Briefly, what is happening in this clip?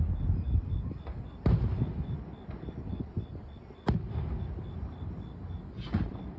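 Aerial firework shells bursting.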